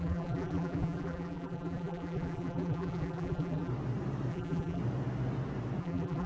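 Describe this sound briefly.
An R142-series New York subway train on the 4 line braking to a stop at a station platform.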